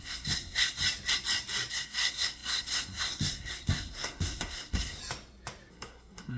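Steel knife blade scraped back and forth on a whetstone in quick, even strokes, grinding the wire edge (burr) off the heel. The strokes stop about four and a half seconds in, leaving a few faint clicks.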